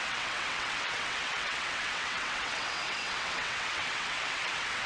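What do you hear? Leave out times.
Steady, even hiss like radio static, with no motor or propeller tone standing out.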